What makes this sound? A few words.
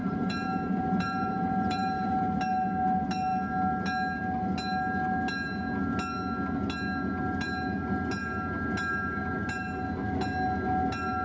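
locomotive bell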